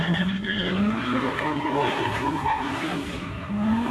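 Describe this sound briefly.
Car doing donuts: the engine revs rise and fall over and over while the spinning rear tyres squeal and scrub on the asphalt.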